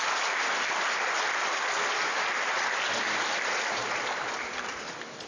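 Audience applauding, a dense clapping that starts at once, holds steady and tapers off near the end.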